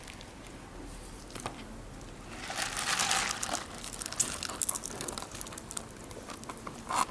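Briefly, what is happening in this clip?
Close-miked crunching of crispy fried chicken being bitten and torn, with chewing between bites.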